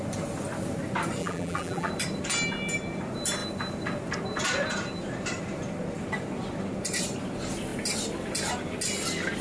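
A metal ladle clinks and scrapes against steel karahi woks as curry is stirred, with scattered sharp strikes, a few of them ringing briefly. Underneath runs the steady rushing of the open gas burners under the woks.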